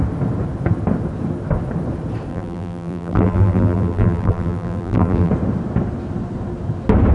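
Aerial fireworks shells bursting: about a dozen sharp bangs over a rolling, thunder-like rumble of echoes. The two loudest bangs come about three and a half seconds in and near the end.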